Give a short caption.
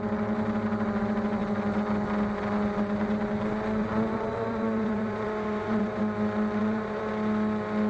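Quadcopter's four Emax MT2216 brushless motors and propellers running in flight, a loud steady buzzing hum whose pitch wavers a little as the flight controller adjusts motor speed. The sound is picked up by the camera mounted on the drone.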